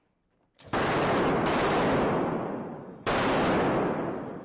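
Two blasts from a special-effects flame rig, about two and a half seconds apart. Each starts suddenly and loud, roars on for about a second, then dies away.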